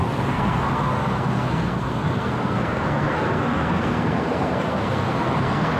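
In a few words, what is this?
ambient noise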